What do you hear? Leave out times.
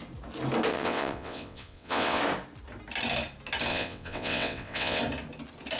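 Manual chain hoist worked by hand.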